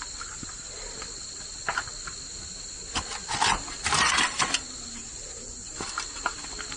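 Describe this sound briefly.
Insects keep up a steady high-pitched drone throughout. Irregular sharp knocks and rustles come in clusters and are louder than the insects.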